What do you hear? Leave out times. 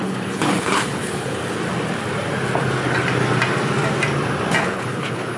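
Street-stall ambience: a steady wash of traffic and street noise with scattered metal clinks and taps, as of utensils on a griddle.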